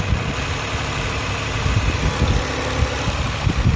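1999 Infiniti I30's 3.0-litre V6 idling steadily with the hood open, under a continuous hiss. A few short low thumps break in, about a third of a second in and again near the end.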